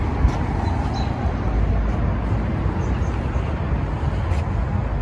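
Steady low outdoor rumble of wind on the microphone, with a few faint bird chirps.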